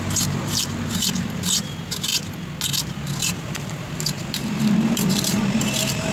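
A curved iron knife cutting thin slices from a raw potato: short, crisp cuts about two a second, over a low steady hum.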